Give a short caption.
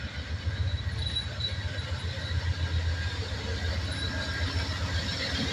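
Amtrak GE Genesis P42 diesel locomotives approaching and passing with a steady low engine rumble and a faint high wheel squeal.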